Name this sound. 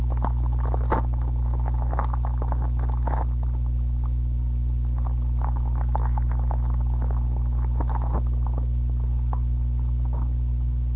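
booster pack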